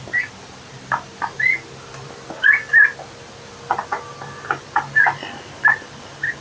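Young turkeys about four months old giving short, high peeping whistles at irregular intervals while feeding, mixed with light taps of beaks pecking at the feed dishes.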